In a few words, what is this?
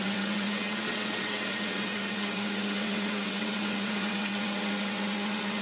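juicer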